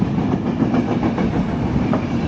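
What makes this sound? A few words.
train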